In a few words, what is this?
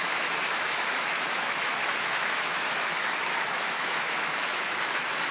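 audience applause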